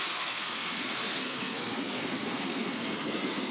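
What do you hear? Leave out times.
QX-22 bubble washing machine running: air bubbling up through the wash water makes a steady rushing churn as the jujubes are tossed about.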